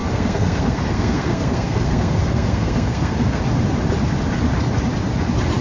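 Steady rain falling, an even, constant noise with a strong low rumble.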